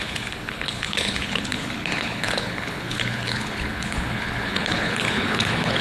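Several kittens crunching dry kibble from a metal tray: a dense, irregular run of small crunches and clicks.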